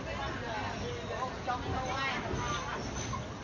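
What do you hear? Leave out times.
Passengers talking and chattering in a carriage, several voices at once, over the low steady rumble of the moving carriage.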